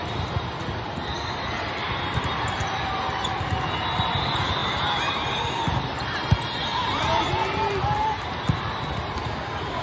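Indoor volleyball rally: the ball struck in a few sharp smacks, the loudest a little over halfway through, with short squeaks, over the steady hubbub of a large hall full of courts.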